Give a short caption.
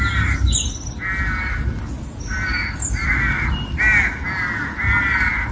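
Crows cawing over and over.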